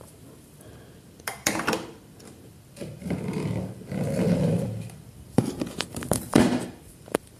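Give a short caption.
Water and laundry sloshing in the turning drum of an AEG Lavamat toy washing machine.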